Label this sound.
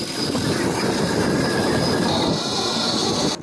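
hiss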